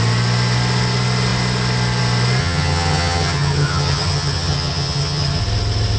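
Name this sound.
car engine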